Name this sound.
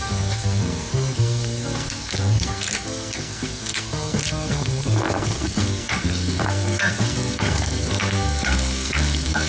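frying food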